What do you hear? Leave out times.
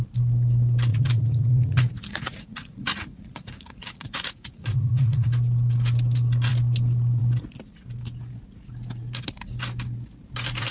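Small plastic LEGO pieces clattering and clicking as they are picked through by hand and pressed together.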